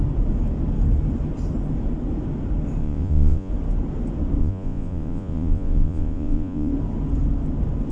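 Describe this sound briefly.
Car cruising at a steady speed, heard from inside the cabin: an even low rumble of road and engine noise with a faint steady drone.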